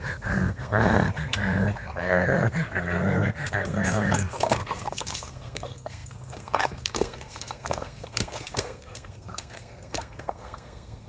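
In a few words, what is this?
dog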